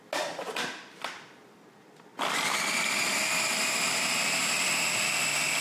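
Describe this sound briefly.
A few plastic clicks as the motor top is fitted onto the bowl of an electric mini chopper.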